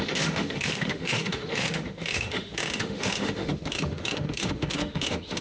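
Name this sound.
ratchet wrench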